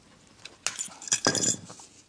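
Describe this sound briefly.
Metal knife tip and pick clicking and scraping against a BMW M54 double VANOS piston while prying out its old, hardened seal ring. A few light ticks come first.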